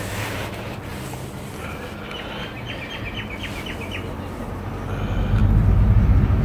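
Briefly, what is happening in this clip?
Rustling and scraping handling noise as a gloved hand and sleeved arm work among the hoses and wiring of a car's engine bay.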